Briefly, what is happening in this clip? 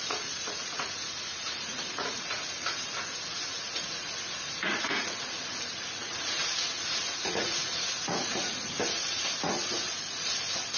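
Chopped onion sizzling in hot olive oil in a nonstick wok.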